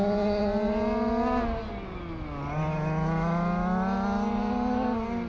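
Quarter-scale RC sprint cars' engines racing on an oval, the pitch falling off for a turn about one and a half seconds in and again near the end, then climbing back up along the straights.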